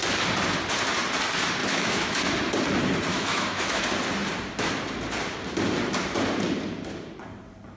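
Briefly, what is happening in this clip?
Heavy battle ropes whipped in waves, slapping the gym floor mats in a rapid, continuous run of thuds.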